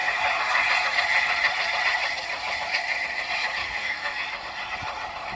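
Steam train running off into the distance: a steady high-pitched rattle and hiss from the train on the rails that slowly fades.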